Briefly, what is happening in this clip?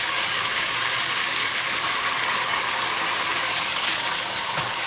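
Blended red chile sauce poured through a mesh strainer into hot oil in a stainless steel pot, sizzling as it begins to fry.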